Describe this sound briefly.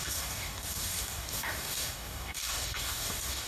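Bamboo being chopped and split with a cutting blade: a few sharp strikes.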